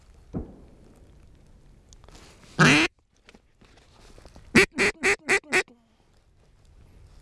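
Mallard-type duck call blown close by: one drawn-out quack, then a quick run of about six loud quacks, each one raspy.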